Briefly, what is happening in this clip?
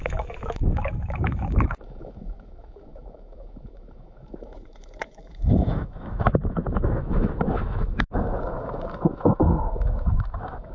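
Muffled underwater sound of water moving around a submerged camera: rushing and gurgling that surges and eases, with a few sharp clicks and knocks.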